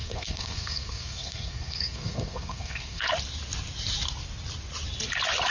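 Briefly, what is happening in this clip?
Hands and legs sloshing and squelching in shallow muddy water and wet mud, in irregular bursts with small splashes.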